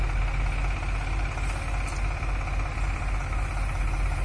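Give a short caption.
Diesel engines of a JCB backhoe loader and a tractor running steadily while the backhoe digs soil and loads it into the tractor's trailer.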